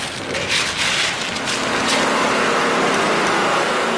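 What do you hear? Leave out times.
Gem-workshop noise.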